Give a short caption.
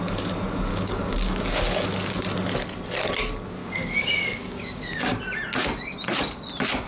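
Sticky yeast dough being stirred and folded with a silicone spatula in a glass bowl.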